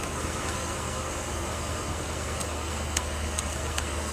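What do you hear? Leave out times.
Scania R620's V8 diesel engine running, heard from inside the truck cab as a steady low drone over road noise.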